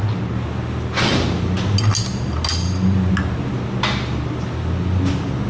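Wrench clicking and clinking against the bolt and aluminium body of a homemade seal-installer tool as the bolt is turned to press a front main seal onto a John Deere 4045 crankshaft. Several sharp metal clicks, the loudest a little over a second in, over a steady low hum.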